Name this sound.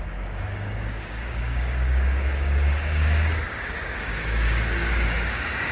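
duck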